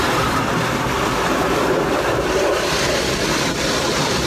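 Automatic car wash spraying water and foam over the car's windshield and roof, a loud steady rushing heard from inside the cabin.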